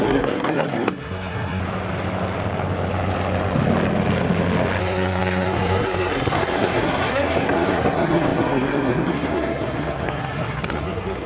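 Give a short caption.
A-10 Thunderbolt II's twin turbofan engines on low passes: a loud, continuous whine and rumble whose pitch slides as the jet goes by. The sound changes abruptly several times.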